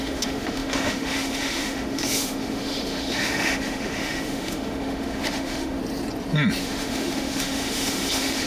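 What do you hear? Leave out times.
A man eating a slice of pizza: soft chewing, plus small handling noises from the slice and the cardboard pizza box, over a steady low hum inside a car.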